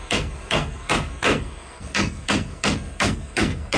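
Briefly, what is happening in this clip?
A hammer driving nails into the bottom rail of a wooden plank wall.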